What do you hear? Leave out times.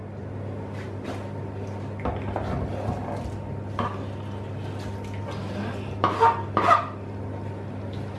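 Knocks and clinks of a cutting board and utensil against an earthenware roasting dish as pieces of roast lamb are slid in among the potatoes. They come in scattered clusters.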